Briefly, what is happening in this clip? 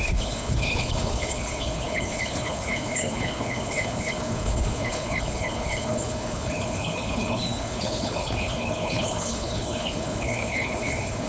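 Outdoor ambience of small birds singing in runs of short, quickly repeated chirping notes, over a faint steady hum. A few low thumps of handling noise on the phone's microphone come through.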